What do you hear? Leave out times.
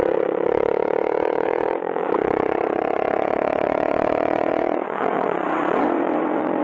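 Honda Monkey 125's air-cooled single-cylinder engine under way on a winding road, its pitch rising and falling repeatedly as the rider accelerates and eases off, with a few brief dips in sound along the way.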